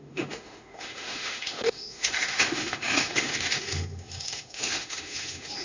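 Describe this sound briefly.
A paper butter wrapper rustling and crinkling as it is handled.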